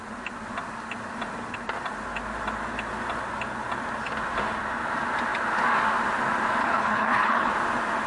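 Car's turn indicator ticking inside the cabin, about three ticks a second, over steady engine and tyre noise. The road noise grows louder in the second half.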